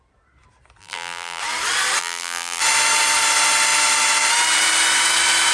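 Cordless drill motor starting about half a second in and spinning up with a rising whine, then running steadily as a small bit bores a pilot hole into a PVC pipe elbow.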